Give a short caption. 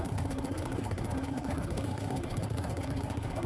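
Treadle-driven straight-stitch sewing machine running steadily, its needle going up and down in a fast, even clatter while filling in an embroidered petal with close satin stitches.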